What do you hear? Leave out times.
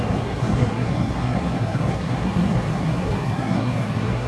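Steady low rumble of simulated engine and airflow noise in an Airbus A320 flight simulator's cockpit on final approach, with gear down and flaps full.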